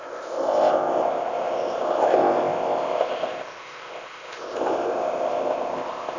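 Skateboard wheels rolling over concrete as a skater pushes along, the rolling swelling up, dropping away just before the middle, then returning, with a couple of light taps during the first stretch.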